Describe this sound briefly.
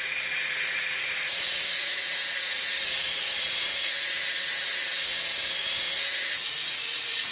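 Angle grinder cutting and grinding into the steel head of an old hatchet clamped in a vise.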